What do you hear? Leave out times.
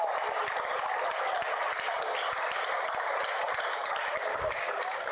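Audience applauding steadily.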